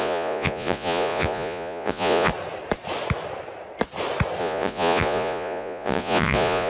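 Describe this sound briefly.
BEM Shimmering Brocade 30-shot consumer firework cake firing its gold brocade and glitter shells.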